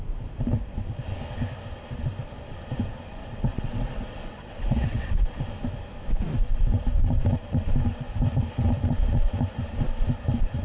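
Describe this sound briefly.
Wind buffeting the microphone of a camera on a moving motorcycle.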